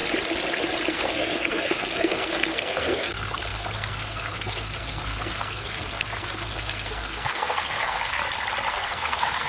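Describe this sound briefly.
Water from a small concrete waterfall trickling in thin streams over a ledge and splashing onto pebbles and into the pond.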